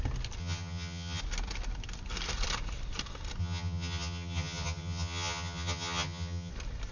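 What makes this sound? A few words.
food packaging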